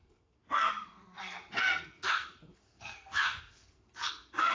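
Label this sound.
dog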